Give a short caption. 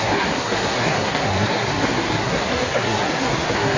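Steady, even outdoor rushing hiss with no distinct events, like distant traffic or running water heard as one wash of noise.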